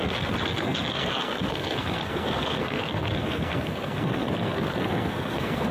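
Wind buffeting the microphone of a camera on a moving motorbike: a loud, unsteady rumbling noise with the ride's road and engine noise mixed beneath it.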